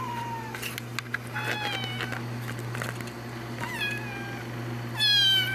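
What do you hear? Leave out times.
A tabby kitten meowing: a series of short, high, downward-bending meows, about four.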